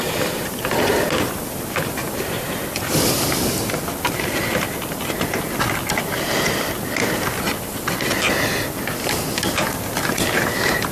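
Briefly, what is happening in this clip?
Scattered small plastic clicks and taps as hands handle the gimbal assembly and wiring inside an opened FrSky Taranis X9D radio transmitter case, irregular and faint.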